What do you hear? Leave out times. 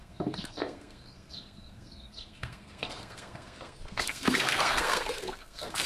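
Water sloshing and pouring as a bamboo basket of freshly boiled rice noodles is plunged into a water trough and lifted out to drain: the noodles are being rinsed.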